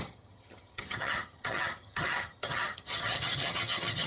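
Hand file strokes on a small mild steel part held in a bench vise: starting about a second in, four rasping strokes about half a second apart, then quicker, lighter strokes near the end.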